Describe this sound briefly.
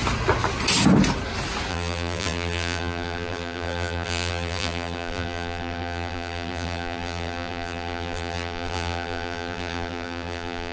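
A steady mechanical hum runs throughout.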